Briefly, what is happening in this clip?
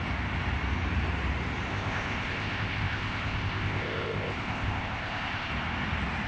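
Steady road traffic noise from cars passing on a multi-lane road.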